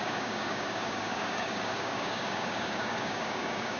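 Steady, even mechanical hum and hiss of running machinery, with no distinct clicks or knocks.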